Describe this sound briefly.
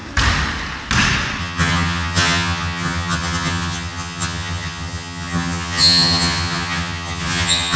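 Basketball being dribbled on a wooden gym floor.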